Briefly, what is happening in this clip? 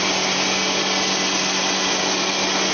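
Small electric motors of a Märklin H0 model railway whirring steadily with a constant hum, the motor-driven 7027 turntable turning its bridge.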